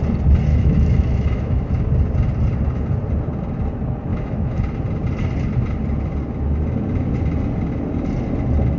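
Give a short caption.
Car driving at low speed, heard from inside the cabin.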